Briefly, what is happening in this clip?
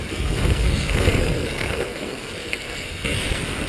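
Wind buffeting an action camera's microphone during a downhill ski run, mixed with skis hissing and scraping over hard-packed snow. The rush surges and eases with speed.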